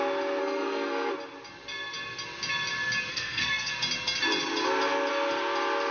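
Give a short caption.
Steam train passing close by, the locomotive working and its cars rolling over the rails.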